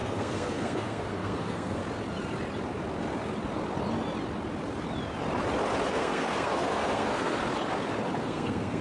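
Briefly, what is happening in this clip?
Sea water washing against concrete tetrapods on the shore.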